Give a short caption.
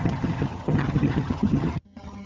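Hoofbeats of a ridden pony cantering on dry, grassy ground.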